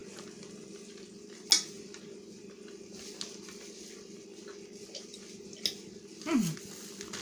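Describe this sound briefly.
Clear plastic freezer bag crinkling and rustling in irregular spells as grilled eggplant, peppers and tomatoes are packed into it, with a few sharp clicks.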